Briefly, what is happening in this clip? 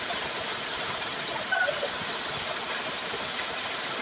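Grey gold-ore slurry pouring steadily out of two discharge pipes into a concrete pit as the leaching tanks are emptied.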